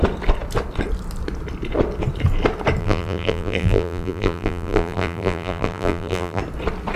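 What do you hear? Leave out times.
Close-miked chewing and biting of rice, seaweed and gondre (Korean thistle greens). Many small wet mouth clicks and smacks follow each other irregularly throughout.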